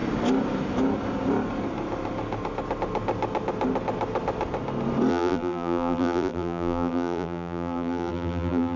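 Ford Mustang GT's V8 revving on the start line with launch control engaged, a fast, even burble through the middle and a few quick rises and falls in pitch about five and a half seconds in.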